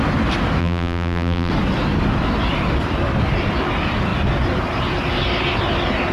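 Airbus A380-842 with Rolls-Royce Trent 900 engines landing, touching down about three and a half seconds in on a wet runway. It gives a steady rushing jet noise that holds even throughout.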